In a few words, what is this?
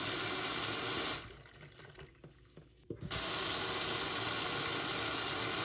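water tap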